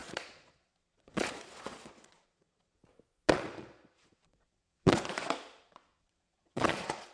Sound effects > Objects / House appliances
Medium Cardboard Impacts
Various sounds made from cardboard.
box, cardboard, material, paper, rustle, scrape